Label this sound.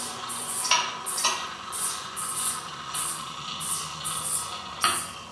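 machine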